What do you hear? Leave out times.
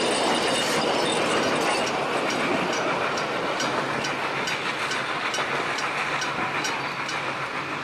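Narrow-gauge passenger carriages rolling past slowly.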